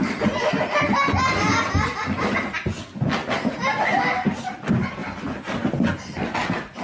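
People laughing hard, with bursts of excited talk mixed in.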